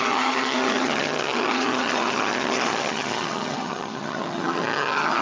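Race car engines running at speed on an oval track, with a modified-style car passing close by at the start. The sound eases a little about four seconds in and swells again near the end.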